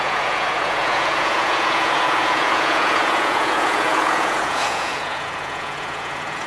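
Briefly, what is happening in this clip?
John Deere tractor's diesel engine running steadily as the tractor moves about.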